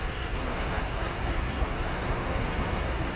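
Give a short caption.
Steady wash of shallow water around a wading angler's legs and hands as a bream is lowered back in to be released.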